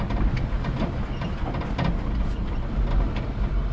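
Kei mini truck's small engine running steadily, heard from inside the cab, with frequent knocks and rattles as the truck jolts along a rutted, muddy dirt trail.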